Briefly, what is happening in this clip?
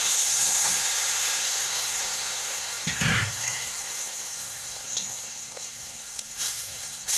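A steel spoon scraping and clinking against a metal kadai as hot caramel is stirred.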